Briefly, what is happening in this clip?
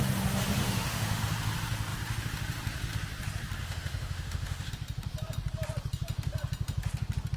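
Off-road 4x4 engines revving up and easing off as the vehicles push through deep mud, over a steady low engine rumble.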